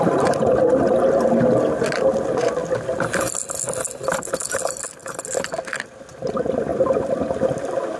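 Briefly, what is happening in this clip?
Scuba diver breathing through a regulator underwater.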